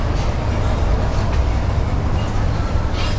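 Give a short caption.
Market hall ambience.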